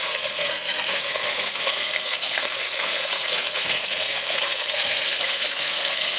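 Seasoned beef short ribs searing in hot oil in a Dutch oven: a steady sizzle.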